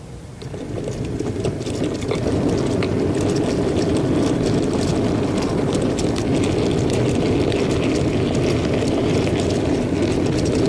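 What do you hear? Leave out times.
Model railway goods train pulling away and running on the track, its wagon wheels rolling with a steady rumble and a quick patter of clicks over the rail joints, heard close up from a camera riding in the guards van.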